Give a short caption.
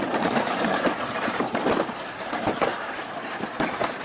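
Plastic sled sliding down a concrete toboggan chute: a continuous scraping rumble with frequent sharp knocks.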